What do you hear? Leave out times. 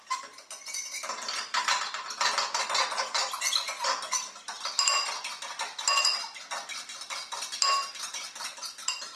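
A metal fork whisking a cornstarch and water slurry in a ceramic bowl, rapid clinking of the tines against the bowl.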